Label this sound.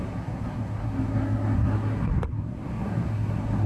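wind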